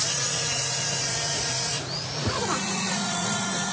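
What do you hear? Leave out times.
Electric die grinder whining steadily as its abrasive wheel grinds a steel shaft turning in a lathe.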